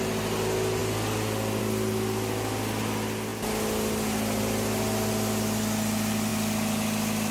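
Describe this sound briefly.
Steady, loud machine hum from motor-driven shop equipment running, with a deep hum and a few higher overtones.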